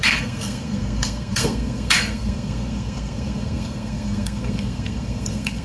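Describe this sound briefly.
Metal ladle and spoon clinking now and then against ceramic bowls as broth is ladled and poured from a large bowl into a small one, over a steady low hum.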